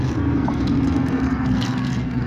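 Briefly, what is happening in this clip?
A steady low engine hum, with scattered light clicks and rustling as a weighted cast net is handled and emptied onto grass.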